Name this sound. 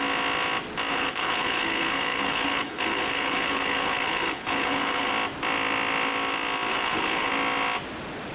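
buzzer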